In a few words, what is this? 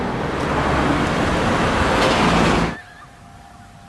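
traffic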